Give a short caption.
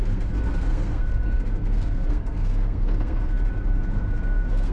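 Sany SY35U mini excavator's diesel engine running steadily under working load, with a constant high whine over the low engine drone, as the bucket pushes gravel.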